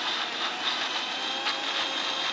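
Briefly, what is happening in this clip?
Sujata Multimix 900-watt mixer grinder grinding coconut with water in its coconut-milk filter jar. A few clicks as the jar is set on the base.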